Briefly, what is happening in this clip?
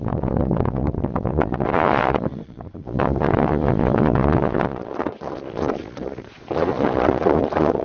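Wind buffeting the microphone in gusts: a loud, rumbling rush that swells and eases, dropping away briefly a few times.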